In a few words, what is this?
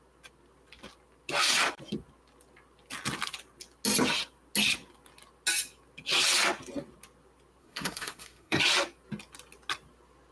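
knife scraping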